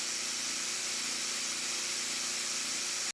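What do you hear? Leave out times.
A Honda GX-clone generator engine running under electrical load, mixed with the whine of 120-volt angle grinders and a snowblower's electric starter cranking, in several short clips with abrupt cuts. The engine holds its speed under load, a sign the cleaned carburetor is working properly.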